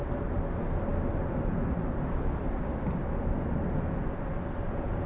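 Steady low rumble of traffic on the bridge overhead, with a faint steady hum through most of it.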